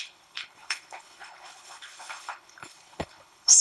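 Kittens being handled on a floor mat: scattered soft rustles and light clicks, then a short, loud, high-pitched squeal near the end.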